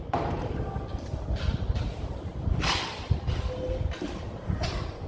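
Long latex modelling balloon being handled and twisted, its inflated rubber rubbing and squeaking under the fingers in short bursts, with a few brief squeaks.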